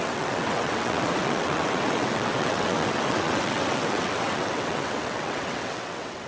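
Sea surf: a steady rush of waves on a rocky shore, easing off slightly near the end.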